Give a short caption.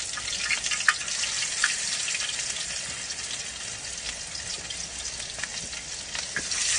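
Battered stinky tofu deep-frying in a pan of hot oil: a steady sizzle with small crackles.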